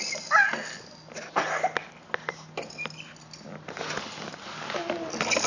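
Plastic toys on a baby's activity saucer clicking and clattering as they are batted and spun by hand, with a few short vocal sounds in between.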